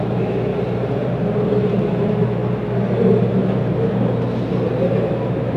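Steady low hum with general room noise and faint, indistinct voices in the background.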